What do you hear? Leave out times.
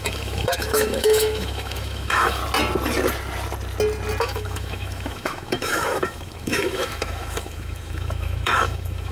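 Steel ladle stirring fish pieces in thin curry in a metal kadai, scraping and knocking against the pan at irregular moments.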